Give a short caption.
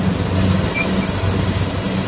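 Kubota DC70 Plus combine harvester's diesel engine and threshing machinery running while it cuts rice: a steady low engine hum under a rushing mechanical noise.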